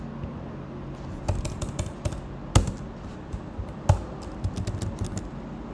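Computer keyboard typing: irregular keystrokes, with two louder key presses about three and four seconds in.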